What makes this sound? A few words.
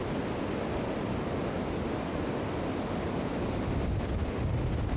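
surf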